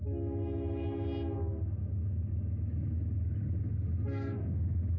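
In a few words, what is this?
train horn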